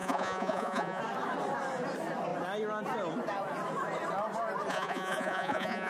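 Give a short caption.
Crowd chatter: many guests talking at once, overlapping voices with no single one clear, at a steady level.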